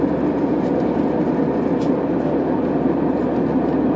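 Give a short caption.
Steady cabin drone of an Airbus A320-214 in cruise flight: the hum of its CFM56 engines mixed with rushing air, loud and unchanging.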